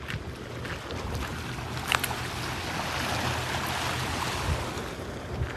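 Sea surf: a wave breaking and washing in, swelling through the middle and fading near the end, over a steady low rumble. A sharp click about one and a half seconds in.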